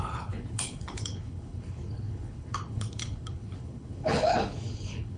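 A metal spoon clicking lightly against a ceramic bowl as it is worked around a raw egg yolk: a few separate faint clicks, with a brief faint vocal sound about two-thirds of the way through.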